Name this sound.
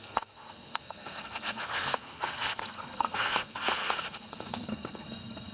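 woodchuck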